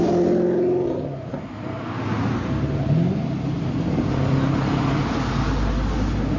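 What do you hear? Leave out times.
Cars driving slowly past one after another, engines running at low revs with throttle blips.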